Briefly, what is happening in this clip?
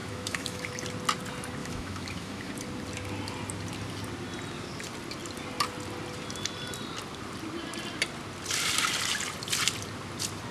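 Water sloshing, splashing and trickling in a steel bowl as fish pieces are rubbed clean by hand, with louder splashes now and then.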